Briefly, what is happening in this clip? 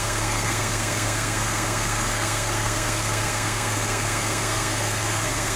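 Light aircraft's engine and propeller droning steadily, heard inside the cockpit, with a strong low hum and no change in power.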